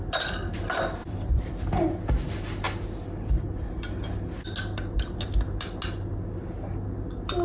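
Metal teaspoon clinking against a small glass bowl while a liquid dressing is stirred: a string of sharp, irregular clinks.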